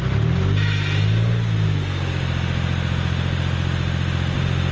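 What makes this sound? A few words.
car engine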